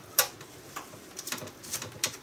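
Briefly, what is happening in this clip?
Irregular clicks, creaks and rustles of hands bending an air conditioner's insulated copper refrigerant pipes, done gently so the pipe does not kink.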